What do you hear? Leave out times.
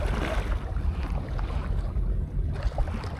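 Wind buffeting the microphone over small sea waves washing against shoreline rocks.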